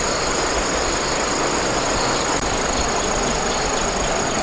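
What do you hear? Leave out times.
Insects chirring in a steady high-pitched drone over a soft, even background hiss.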